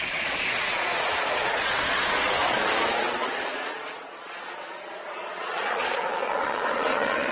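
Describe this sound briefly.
Fighter jet's engines heard during a low display pass.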